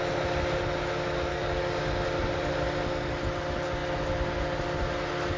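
Nissan 350Z's VQ35DE V6 idling with its electric radiator fans running: a steady drone carrying several steady tones. The engine is overheating, which the owner puts down to a thermostat probably stuck closed, since the upper radiator hose is hot and the lower one cold.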